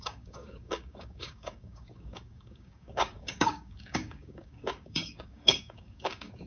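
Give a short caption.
Close-up eating sounds: a person chewing a mouthful of fresh greens and grilled fish.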